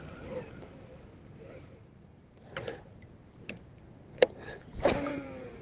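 Baitcasting reel clicking as it is handled and the clutch is thumbed open, then a cast: the spool spins with a whine that falls in pitch as it slows, and the lure lands with a small splash near the end.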